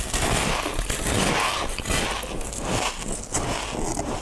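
Close-miked biting and chewing of a fluffy, snow-like sheet of ice: a run of crisp crunches and crackles, with one of the loudest bites about a second in.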